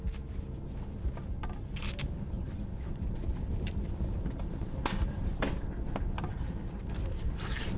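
Wood campfire crackling with scattered sharp pops, and dry corn husks rustling as they are peeled back, briefly about one and a half seconds in and again near the end.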